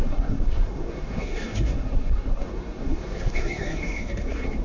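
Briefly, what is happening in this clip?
Wind on the microphone and water around a small open boat, with a few sharp clicks from the spinning rod and reel as a hooked fish is played.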